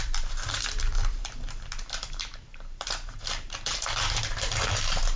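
Foil trading-card booster pack wrapper crinkling and crackling as it is torn open by hand and the cards are pulled out of it, in two busier stretches of crackles.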